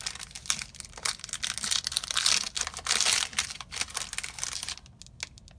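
Foil trading-card booster pack wrapper crinkling and being torn open, a dense crackling that stops about four and a half seconds in, followed by a few faint clicks.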